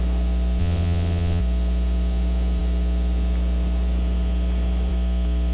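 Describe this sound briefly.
Steady electrical mains hum carried on the sound system's audio feed, a low buzz with a ladder of higher overtones.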